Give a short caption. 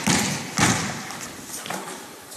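A basketball is dribbled on a wooden gym floor.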